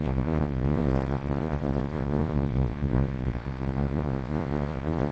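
Strong wind buffeting the microphone: a loud, uneven low rumble.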